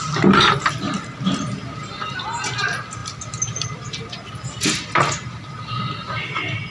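Wires and small metal parts being handled inside an open amplifier chassis: a few sharp clicks and knocks, the loudest about half a second in and again around four and a half seconds in, with softer rustling between.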